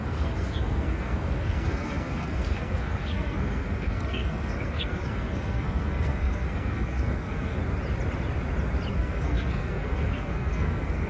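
Steady outdoor rumble and hiss, with short high bird chirps now and then.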